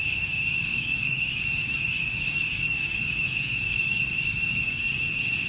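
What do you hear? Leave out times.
Insects shrilling steadily in one unbroken high tone, over a low background rumble.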